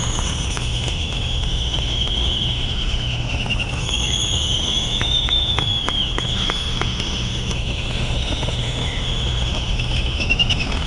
Laysan albatross soundscape ... Sand Island ... Midway Atoll ... laysan calls and bill clapperings ... warm ... slightly blustery morning ...